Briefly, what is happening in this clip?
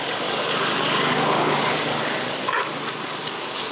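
Motor vehicles passing.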